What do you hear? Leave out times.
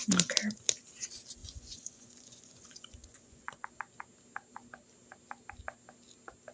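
A soft whispered "okay".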